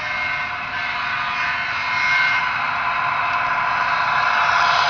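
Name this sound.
model train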